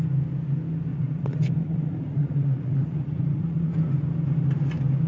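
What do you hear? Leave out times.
Steady low mechanical hum of running machinery.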